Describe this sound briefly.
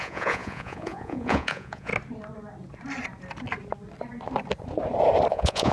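Cardboard and plastic packaging of a computer mouse being handled: rustling with many sharp clicks and knocks as the mouse is taken out of its box insert.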